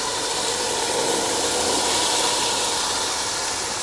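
Spice masala of tomatoes and yogurt frying in oil in a pot: a steady sizzling and bubbling hiss.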